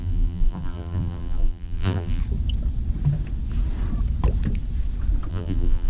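Steady low rumble, with scattered light clicks and taps as a Daiwa Lexa HD 300 baitcasting reel is cranked against a hooked lake trout, rod bent under load.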